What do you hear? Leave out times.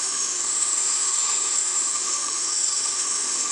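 Pillar drill running at steady speed, its cutter machining the dog faces of a steel motorcycle gearbox gear to back-cut them; a loud, steady sound with fixed high tones.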